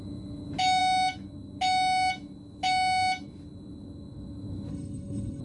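Driver's-cab warning tone in a BLS RABe 515 sounding three short beeps about a second apart, warning the driver that the next signal shows stop. Under it runs the steady rumble of the electric train moving.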